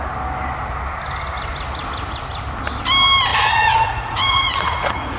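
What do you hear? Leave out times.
A pair of common cranes calling together.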